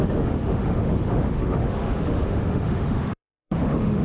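Wind buffeting the microphone of a handlebar-mounted camera on a moving Vespa S125 scooter, over the scooter's running engine and road noise in traffic. The sound drops out completely for a moment about three and a half seconds in.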